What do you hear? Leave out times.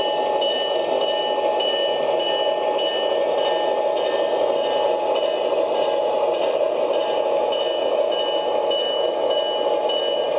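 O gauge model trains rolling along the track.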